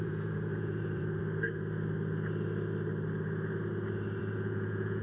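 Fire engine running steadily, an even low engine drone with no change in speed, and a light click about one and a half seconds in.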